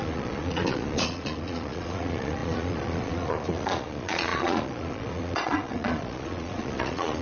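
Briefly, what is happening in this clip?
Metal clatter of an aluminium pressure cooker being opened and a steel bowl lifted out of it and set down: scattered clinks and knocks of metal on metal.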